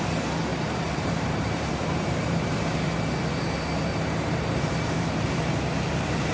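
Aircraft engines running steadily: an even, unchanging noise with a constant low hum underneath.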